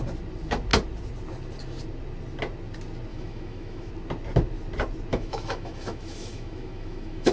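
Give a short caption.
Hands handling Panini Pantheon trading-card boxes and cards on a tabletop: scattered light knocks and taps as the boxes are lifted and set down.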